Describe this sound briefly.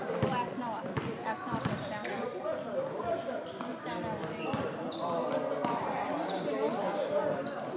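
A basketball bouncing on a gym floor in repeated sharp thuds during live play, under the voices of players and onlookers, all echoing in a large gymnasium.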